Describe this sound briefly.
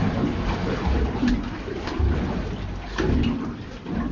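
Wind buffeting the microphone in uneven low rumbles, over water slapping against the hull of an anchored boat, with a few sharp clicks and knocks of dive gear being handled.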